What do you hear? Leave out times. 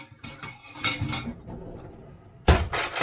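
Metal spoon clanking and scraping against a saucepan of cooked rice: a handful of separate knocks and scrapes.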